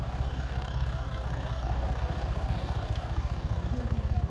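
Massey Ferguson 240 tractor's three-cylinder diesel engine idling close by, a steady, evenly pulsing low rumble.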